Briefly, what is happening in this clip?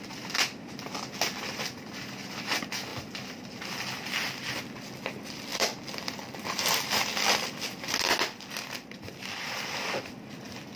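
Plastic packaging crinkling and rustling as a cardboard box is unwrapped from bubble wrap and clear plastic film, with irregular sharp crackles and snaps.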